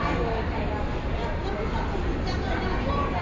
Chat with a group of elderly, Kids game sound, The distant sound of the MRT train, Aircraft flying through, Traffic Noise, Binaural recordings, Sony Pcm d50+ Soundman OKM II
9 October 2013, 13:45